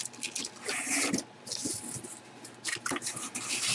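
Rustling and scraping of packaging being handled, the plastic jersey bag and cardboard box, with a few sharp clicks between the quiet stretches.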